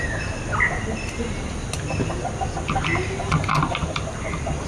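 Screwdriver turning a screw to fasten a TO-3P power transistor onto a finned aluminium heat sink: a few small metallic clicks and scrapes, the loudest about three and a half seconds in. Faint short animal calls sound in the background.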